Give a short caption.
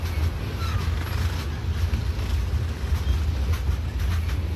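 Freight train of tank cars rolling past at close range: a steady rumble of steel wheels on the rails.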